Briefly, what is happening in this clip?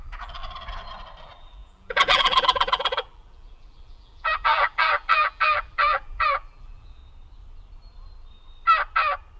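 Wild turkey jakes gobbling.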